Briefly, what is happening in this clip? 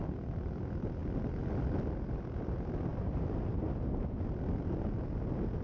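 Yamaha YS125's single-cylinder four-stroke engine running steadily at cruising speed through a LeoVince aftermarket exhaust, heard on board while riding, mixed with wind noise on the microphone.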